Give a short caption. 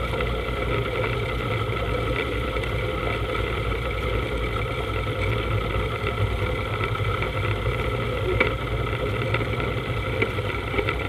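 Speedboat engine running steadily, with noise from the water and the hull.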